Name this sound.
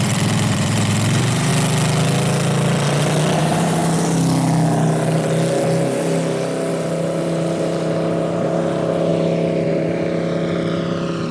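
model airplane engine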